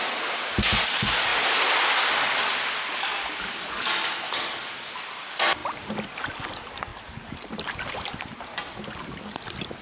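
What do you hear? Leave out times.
Sea water sloshing and lapping around a sea kayak inside a sea cave, with sharp splashes and knocks now and then.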